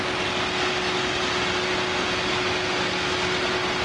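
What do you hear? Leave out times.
Cat 345D L hydraulic excavator's diesel engine running steadily under load while it digs, with a constant whine over the engine noise.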